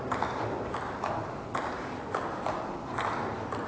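Table tennis rally: a celluloid ball clicking off bats and bouncing on the table, about two sharp clicks a second.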